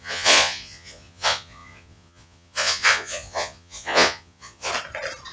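A small slip of paper being folded and creased by hand, crinkling in many short rustles, with a pause of about a second near the middle.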